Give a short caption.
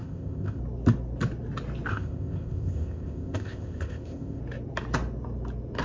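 Irregular light clicks and taps of small objects being handled at a table.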